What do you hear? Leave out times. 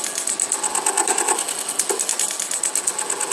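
Endodontic handpiece running in reciprocating mode, driving a VDW Reciproc file into a resin canal block: a rapid mechanical chatter with a thin high whine.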